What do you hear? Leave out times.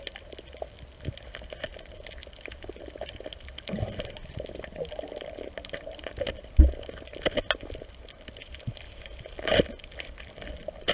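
Underwater sound picked up through a waterproof camera housing: a steady watery hum, broken by scattered sharp knocks and scrapes as a metal-tipped pole probes into a hole in the reef rock.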